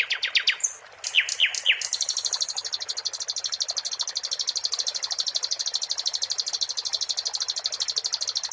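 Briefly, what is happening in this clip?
A sikatan londo songbird singing long runs of rapid, high, repeated trill notes.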